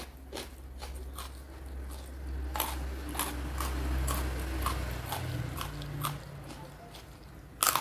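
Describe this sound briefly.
Close-miked eating: crisp crunching bites and chewing, with sharp crunches scattered all through.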